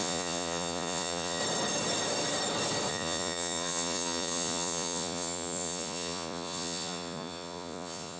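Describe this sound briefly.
Steel wheels of a slow-moving freight train squealing against the rails as covered steel-coil wagons and a DE 520 diesel locomotive creep into a siding.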